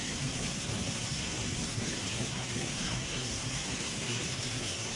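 Heavy rain beating on a car's roof and windshield, heard from inside the cabin while driving, as a steady, dense hiss.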